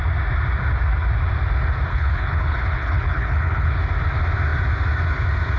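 Boeing C-17A Globemaster III's four Pratt & Whitney F117 turbofan engines running as the aircraft moves on the runway: a loud, steady jet rush over a deep rumble, with no change in level.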